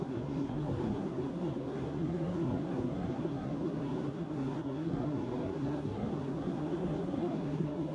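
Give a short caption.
Steady low roar of a Boeing 737 airliner in flight, engine and airflow noise heard inside the passenger cabin.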